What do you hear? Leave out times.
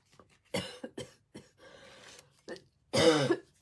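A woman coughing.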